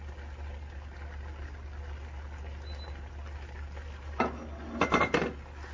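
Spatula stirring broccoli into creamy pasta in a pan, over a steady low hum. A few sharp clacks of the utensil against the pan come in a quick cluster a little after halfway.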